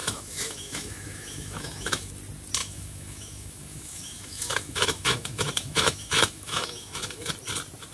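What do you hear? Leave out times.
North American beaver gnawing a tree trunk with its incisors: a faint, fast, irregular run of crunching, scraping bites on the wood.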